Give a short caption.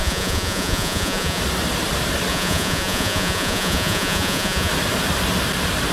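Large pump-fed artificial waterfall pouring steadily down a rock cliff: a continuous, even rush of falling water.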